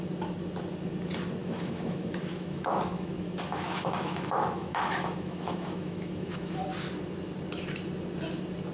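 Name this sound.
mixing bowl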